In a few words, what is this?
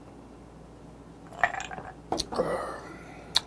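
drinking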